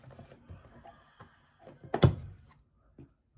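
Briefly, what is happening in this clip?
Red plastic food tub being handled and its snap-on lid pried open, giving sharp plastic clicks and knocks.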